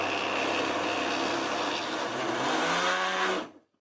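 Tefal food processor motor running steadily as it chops dried tomatoes, shiitake, capers and anchovies into a thick paste; its pitch rises slightly just before it cuts off near the end.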